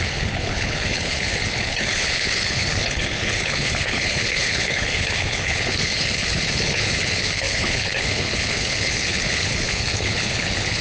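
Sliced sausage sizzling in a skillet over a campfire, stirred with a wooden stick, with a few light clicks.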